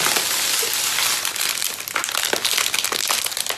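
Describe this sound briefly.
A bag and a packet of balloons crinkling as they are handled.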